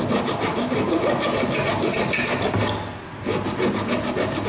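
Hand file drawn back and forth over the edge of a thin sheet-metal part clamped in a vise, a fast rasping run of strokes that takes the burrs off. There is a brief pause a little past halfway before the filing resumes.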